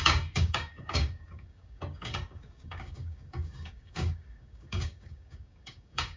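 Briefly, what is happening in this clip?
Irregular clicks and knocks of plastic and metal parts being handled as a ceiling fan's LED light unit is wired in and fitted up into the fan housing by hand.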